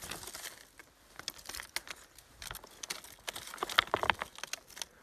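Loose stones and dry twigs crunching and clicking as someone moves over rocky ground and rummages among them by hand. The crunches and clicks come irregularly and are busiest a little after three seconds in.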